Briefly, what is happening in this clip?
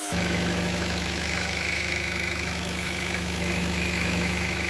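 Pegas 21-inch precision scroll saw running and cutting through wood, a steady buzzing with a pitched hum.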